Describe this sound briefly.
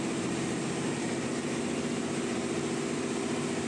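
Yanmar marine diesel engine running steadily in an engine room: a loud, even drone with a constant low hum that holds unchanged.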